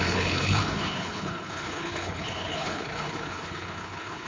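Diesel engine of an ACE mobile crane running under load as it hauls a wrecked truck cab, its hum easing off about a second in. Two short high beeps sound over it.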